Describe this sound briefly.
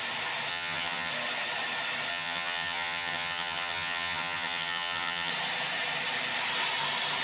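Vertical band sawmill running steadily, its band blade and drive giving a constant mechanical whine and hiss.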